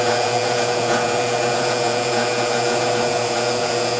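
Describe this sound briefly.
Gantry drive motors of a homemade CNC table whining steadily as the machine moves the tool head along a straight line.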